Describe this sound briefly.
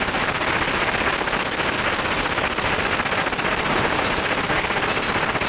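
Loud, steady, harsh noise recorded by a RunCam 2 action camera's built-in microphone on a flying RC aircraft, with a thin steady whine running through it. It is the 'horrible sound' that drowns out the motors and propellers, which the owner suspects is a hardware or firmware fault in the camera.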